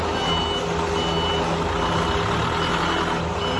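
Hangcha forklift reversing with its engine running and its back-up alarm giving short, evenly spaced high beeps, a little under one a second.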